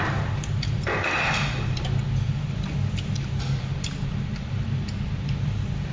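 Table eating sounds: two short slurps of noodles early on, then light scattered clicks of utensils against a bowl, over a steady low hum.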